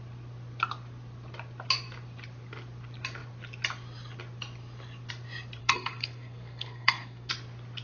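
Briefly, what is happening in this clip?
A metal spoon clinking and scraping against a bowl as ice cream is scooped: a string of sharp, irregular clicks.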